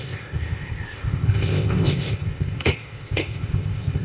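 An engine idling with a fast, steady low pulse, with several sharp knocks from concrete hollow blocks being handled and set down.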